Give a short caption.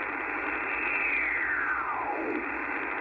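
Icom IC-R70 shortwave receiver's speaker hissing with band noise as it is tuned up the 20-metre amateur band.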